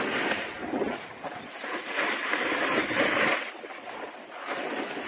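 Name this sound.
skis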